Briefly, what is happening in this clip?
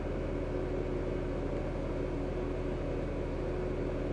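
Orion VII diesel-electric hybrid bus heard from inside the cabin: a steady hum while the bus stands at a stop.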